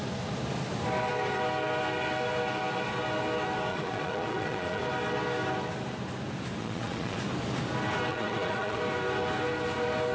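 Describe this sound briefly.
A freight train's locomotive air horn sounds three long blasts.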